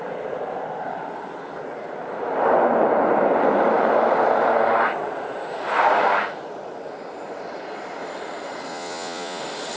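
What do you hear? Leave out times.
Single-engine turboprop airplane running through its landing roll on a snowy uphill runway.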